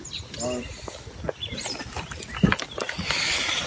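Handling noise as someone climbs into a car holding a phone against a shirt: faint fabric rustle and scattered small clicks, with a rustling scrape in the last second. A short faint voice-like sound comes under a second in.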